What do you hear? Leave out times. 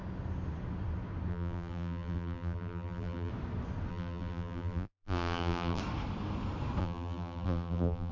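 Road traffic: cars and a truck passing over a steady low rumble.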